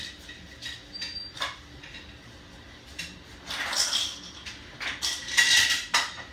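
Kitchen handling noises as ice is fetched for cups of water: scattered clicks and knocks, with two louder rattling spells, one about three and a half seconds in and a longer one around five and a half seconds in.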